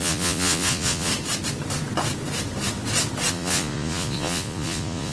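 Boar-bristle shaving brush scrubbing shaving-soap lather over a shaved scalp: a faint, quick swishing, about five or six strokes a second, as the lather is built up on the head.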